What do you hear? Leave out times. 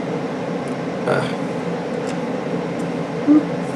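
Steady room hum with a few faint, light clicks of small screws being handled and driven with a precision screwdriver into a laptop motherboard.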